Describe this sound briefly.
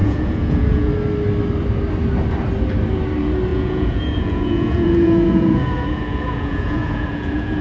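JR East E531 series electric train heard from inside a motor car while braking to a stop. Several whining tones from the traction motors and inverter fall slowly in pitch as the train slows to a standstill, over a steady rumble of wheels on rail.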